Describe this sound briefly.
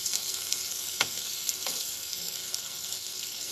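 Bacon strips sizzling steadily in hot fat in a skillet, with scattered sharp clicks and taps of metal tongs against the pan as the strips are turned.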